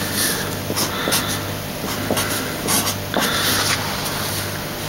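A marker pen writing on a sheet of paper in short, irregular scratchy strokes.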